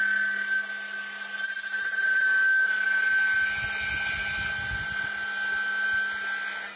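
CNC wood lathe cutting a turned wooden spindle: a steady high-pitched whine from the router cutter over the rough noise of the bit taking wood off the turning blank. The whine fades out shortly before the end.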